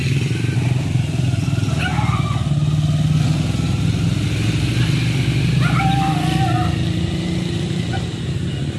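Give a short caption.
Small motorcycle with a side cart, its engine running steadily as it passes.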